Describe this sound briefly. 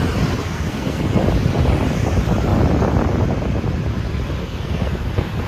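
Steady road traffic noise with wind rumbling on the microphone.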